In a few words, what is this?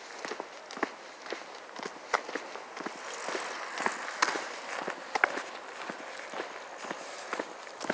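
footsteps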